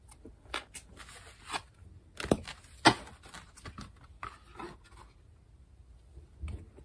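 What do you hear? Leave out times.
Tarot cards and a cardboard deck box being handled.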